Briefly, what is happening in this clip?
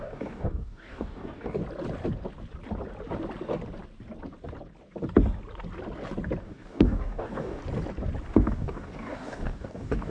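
Canoe being paddled through choppy water: a wooden paddle dipping and pulling, with water sloshing against the hull.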